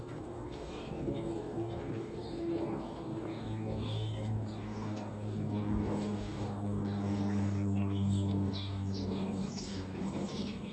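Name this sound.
bird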